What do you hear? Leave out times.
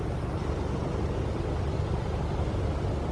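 Wind buffeting the microphone: a steady rumbling rush, strongest in the low range, with no clear engine tone.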